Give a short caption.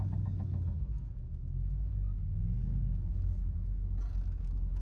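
Pickup truck engine heard from inside the cab while driving through sand dunes, revving up and falling back again and again as the truck works through the soft sand.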